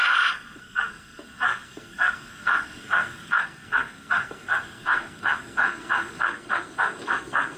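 Loksound 5 micro DCC sound decoder playing a USA Tank 0-6-0T steam locomotive sound through the model's small speaker, as the loco pulls away. A steady hiss cuts off about half a second in. Then the exhaust chuffs start and quicken from about two a second to about four a second as the engine gathers speed.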